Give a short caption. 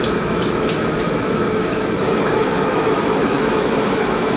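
Handheld shower head running, spraying water onto a dog in a tiled wash basin: a steady rush of water.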